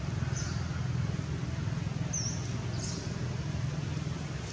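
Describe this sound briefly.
Outdoor ambience.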